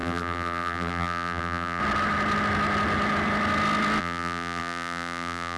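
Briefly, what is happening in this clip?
Suzuki Hayabusa inline-four motorcycle engine in a race car, heard loud from onboard.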